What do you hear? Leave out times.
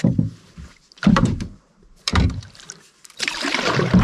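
Canoe on the water.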